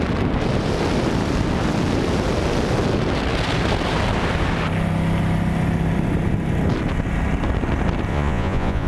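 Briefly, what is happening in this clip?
Speedboat's open-mounted inboard engine with a scoop-topped injection, running hard under way. It runs loud and steady.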